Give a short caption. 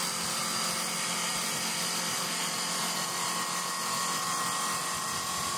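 Automatic wood-turning lathe running, its cutter shaving a spinning olive wood blank into a pestle: a steady machine whine mixed with the hiss of wood being cut.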